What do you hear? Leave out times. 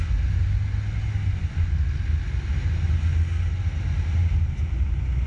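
Car heard from a microphone on its front bumper. The engine first hums steadily as if idling.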